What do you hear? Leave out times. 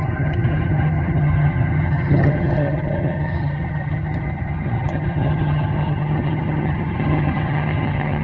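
Car driving at city speed, heard from inside the cabin: steady road and engine noise.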